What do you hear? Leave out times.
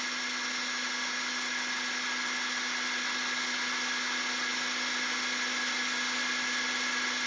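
Metalworking lathe running steadily at about 540 rpm with a steady whine, its chuck spinning a steel column that is being polished with a Scotch-Brite pad.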